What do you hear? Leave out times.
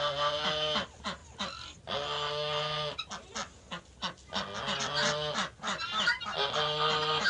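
A coop of chickens and ducks calling.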